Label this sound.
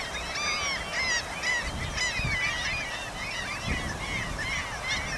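bird flock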